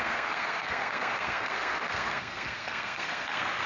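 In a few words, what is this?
applause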